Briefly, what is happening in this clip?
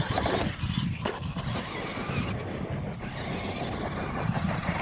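Radio-controlled monster truck driving on a dirt track, with its motor and gears whining as the throttle comes on and off and its tyres running over the dirt.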